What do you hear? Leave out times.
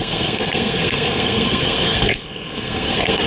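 Cartridges being loaded into the cylinder of a Smith & Wesson Governor revolver: a string of sharp metallic clicks and clinks as brass cases slide into the stainless steel chambers, irregularly spaced and in small clusters.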